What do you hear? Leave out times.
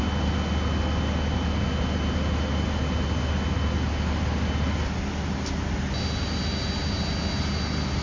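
Steady droning machinery noise around a parked airliner, a low hum with faint high whining tones.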